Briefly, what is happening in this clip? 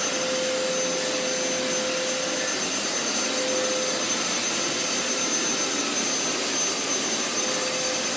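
Upright carpet-cleaning machine running steadily.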